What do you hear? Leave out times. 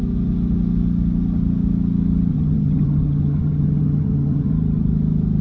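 Ford Mustang's Coyote 5.0 V8 heard from inside the cabin while driving.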